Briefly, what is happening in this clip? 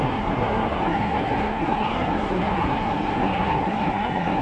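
Prague Metro Line B 81-71M train running steadily on the rails: an even rumble and rail noise with one steady high tone.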